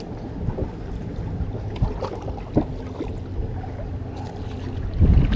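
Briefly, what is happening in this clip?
Wind buffeting the microphone and water lapping around a small boat, over a faint steady low hum. A few short knocks and splashes come from handling a small stingray on the line.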